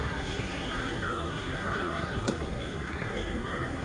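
Outdoor ambience: a steady background hiss with faint bird calls, and one sharp click about halfway through.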